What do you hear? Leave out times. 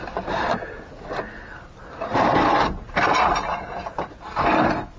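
A metal tin box and junk being dragged and shifted on rough wooden shelves by a gloved hand: scraping and clunking in several irregular bursts.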